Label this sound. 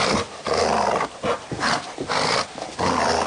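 dog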